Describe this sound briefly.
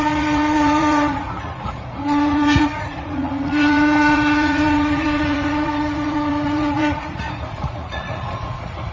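Steam whistle of Strasburg Rail Road locomotive No. 382 blowing four blasts, long, long, short, long. This is the standard grade-crossing signal. Each blast is a single steady pitch that scoops up slightly as it starts, over a steady low rumble.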